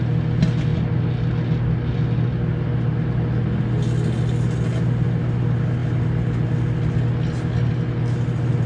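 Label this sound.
microwave oven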